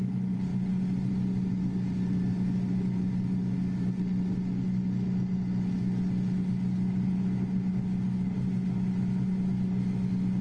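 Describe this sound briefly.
Drag boat's engine running at a steady, even speed without revving up or down, held easy because the engine is in its break-in period.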